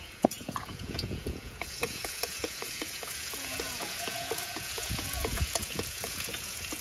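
Chopped scallion bulbs sizzling as they fry in hot oil in a pan, with the clicks of a utensil stirring against the pan. The sizzle grows louder about one and a half seconds in.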